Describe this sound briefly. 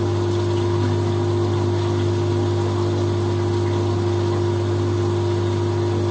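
LG Direct Drive front-loading washing machine running with a steady electric hum.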